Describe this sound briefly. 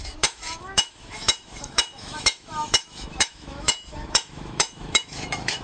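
Hand hammer striking a leaf-spring steel cleaver blade on a small post anvil.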